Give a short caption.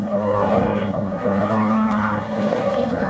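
Buffalo bellowing.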